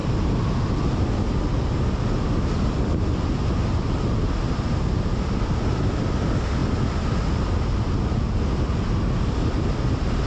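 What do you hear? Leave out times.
Steady road noise of a car driving at speed on a highway, a low rumble of tyres and wind with a faint whine that wavers slightly in pitch.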